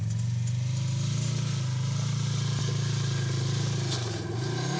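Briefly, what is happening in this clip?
Polaris RZR side-by-side's engine revving hard while its tires spin in loose dirt, the machine stuck on a slope with a flat, dislodged tire.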